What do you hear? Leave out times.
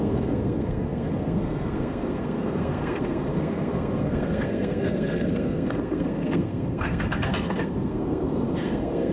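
Steady rumble of wind on the microphone and ocean surf.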